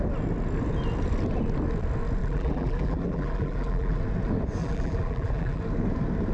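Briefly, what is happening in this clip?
Bicycle ridden along a paved path: wind buffeting the microphone, with a steady hum from the moving bike and a few faint clicks.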